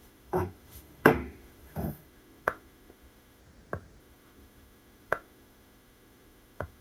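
IKEA STYRBAR smart remote being handled: a few knocks, the loudest a sharp plastic clack, then its buttons clicked five times, about once every second and a half.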